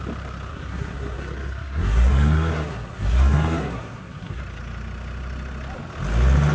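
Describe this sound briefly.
Land Rover Discovery TD5's five-cylinder turbodiesel running steadily.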